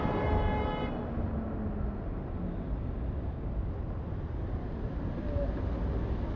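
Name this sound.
car horn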